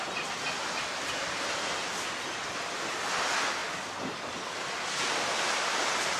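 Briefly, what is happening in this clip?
Small waves washing onto a shingle beach.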